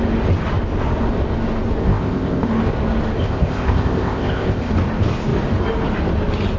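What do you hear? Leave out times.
Cabin running noise of a Pesa Fokstrot (71-414) tram travelling fast on uneven track.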